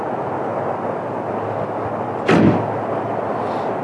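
A car's hood slammed shut once, a single sharp bang about two and a half seconds in, over a steady background hiss.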